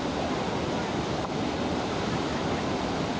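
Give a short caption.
Torrent of white water gushing out through concrete outlets: a loud, steady rush.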